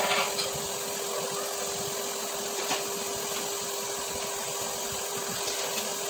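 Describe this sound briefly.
Steady hum of workshop machinery running, holding one fixed tone throughout.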